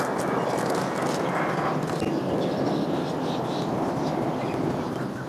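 Steady background noise of an outdoor setting, even and unbroken, with no distinct handling sounds standing out.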